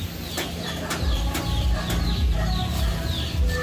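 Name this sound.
power drill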